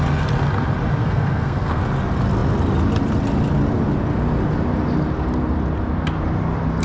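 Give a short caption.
Traffic rumbling on the concrete road bridge overhead, a steady low roar with a hum.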